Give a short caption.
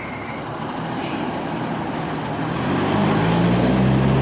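Diesel engine of a 1995 Pierce Arrow fire engine driving past and pulling around a corner.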